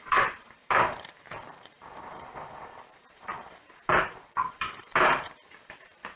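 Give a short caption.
A series of sharp knocks and clinks on a hard surface.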